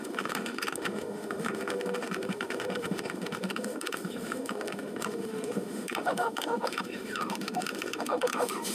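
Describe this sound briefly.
Screwdriver working the screws of a metal electrical junction box, tightening the cable clamps and fastening the metal cover plate: irregular small metallic clicks and ticks throughout, over a steady low hum.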